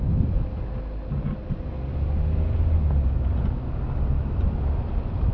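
Low rumble of a moving vehicle's engine, with wind buffeting the microphone.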